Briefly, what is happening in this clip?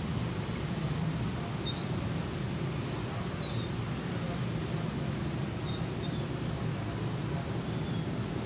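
Steady road traffic noise from motorcycles, cars and a truck driving across a railway level crossing: engines running and tyres on the road, with a low steady hum of traffic. A few faint, short high chirps sound over it.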